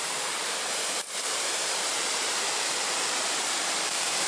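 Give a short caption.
Steady rush of water falling at a waterfall.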